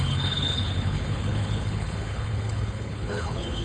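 Road traffic noise with a steady low engine hum from vehicles running close by, and a brief higher tone about three seconds in.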